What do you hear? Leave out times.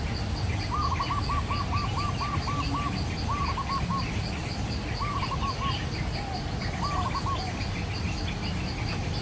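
Forest birdsong.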